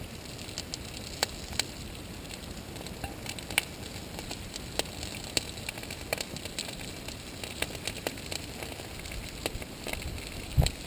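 Pahoehoe lava oozing out from under its crust, with faint, irregular sharp crackles and ticks, roughly one a second, as the cooling crust cracks. A brief low thump comes near the end.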